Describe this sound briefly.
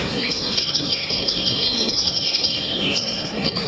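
Recorded birdsong played over a loudspeaker: many small birds chirping and twittering at once in dense, overlapping high calls.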